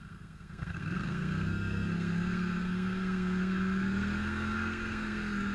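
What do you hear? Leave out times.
ATV engine running under throttle, its pitch rising and falling.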